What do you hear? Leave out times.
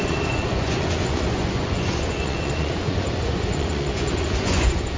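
Steady low engine and road rumble inside a moving transit bus at its rear doors.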